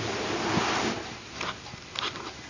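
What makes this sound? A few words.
rushing noise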